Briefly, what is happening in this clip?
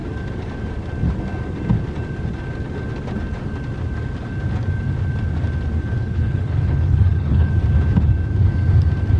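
Double-stack intermodal freight train rolling past a grade crossing, heard from inside a car as a steady low rumble of wheels on rail.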